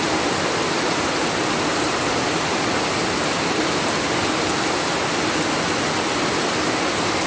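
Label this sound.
palm sander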